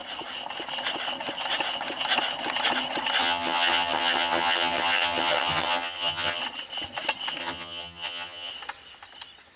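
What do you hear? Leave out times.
Old Petter diesel engine being turned over by hand without catching. A whirring, clicking mechanical run builds up.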